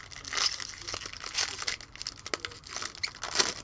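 A foil trading-card pack wrapper being torn open and crinkled by hand, in irregular crackling bursts, loudest shortly before the end.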